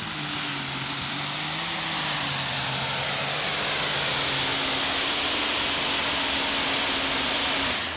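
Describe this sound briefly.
Case IH MX210 light super stock pulling tractor's turbocharged diesel engine under full load on a pull.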